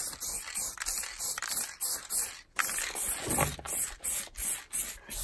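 Aerosol can of U-Pol acid etch primer hissing as it sprays onto the Land Rover's aluminium body panel, in a run of short bursts held close to the bodywork.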